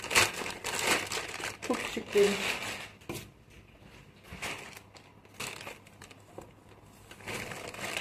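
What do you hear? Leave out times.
Plastic cling film and a plastic shopping bag crinkling and rustling as food bowls are wrapped and packed, with light clicks and knocks of handling.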